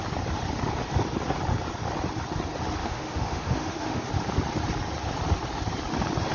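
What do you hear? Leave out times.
Bajaj Pulsar 150's single-cylinder engine running under way, with wind and road noise.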